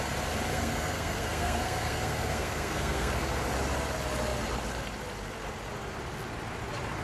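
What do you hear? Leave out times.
Mercedes-Benz Unimog 421's 2.4-litre four-cylinder diesel engine running under load off-road, its revs rising and falling with the throttle.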